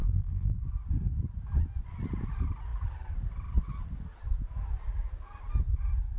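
A flock of common cranes calling in flight overhead: many short, overlapping calls follow one another throughout. Beneath them runs a strong, uneven low rumble.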